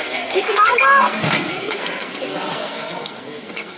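Sharp clacks of hollow plastic Easter eggs knocking into a bucket and on a hard floor, the loudest about one and a half seconds in. Background chatter and a short high-pitched voice run alongside.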